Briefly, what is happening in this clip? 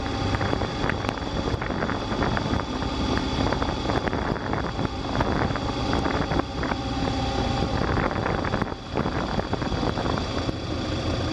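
Motorcycle engine running at a steady road speed, heard from on board, with wind rushing over the microphone.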